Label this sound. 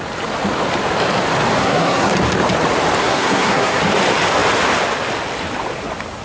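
ocean waves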